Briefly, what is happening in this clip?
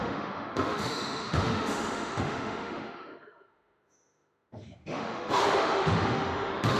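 Basketball bouncing on a hardwood gym floor and striking the backboard on bank shots, a string of thuds each trailed by a long echo in the large gym.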